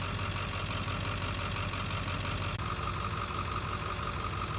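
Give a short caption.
School bus diesel engine idling steadily, just brought back to life on a new battery with a primed fuel system.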